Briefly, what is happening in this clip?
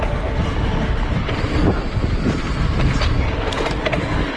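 Mountain bike riding over rough, rocky trail: a steady low rumble from the tyres and bike, with sharp clicks and rattles over the rocks.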